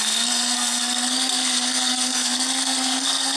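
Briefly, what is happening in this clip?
Electric coffee grinder grinding whole coffee beans. After a couple of clicks.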